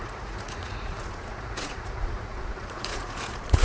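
Cloth rustling as a kurti is picked up and shaken out, with a few short brushing swishes and a dull thump near the end.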